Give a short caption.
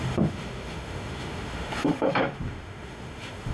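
Wooden pieces knocking against each other and the workbench.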